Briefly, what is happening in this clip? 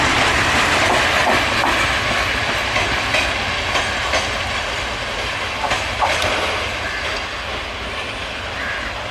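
Passenger train pulling away: its coach wheels clack over the rail joints, the clacks growing sparser and the rumble fading as the train draws off.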